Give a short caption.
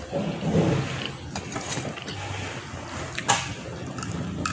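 Eating at a table.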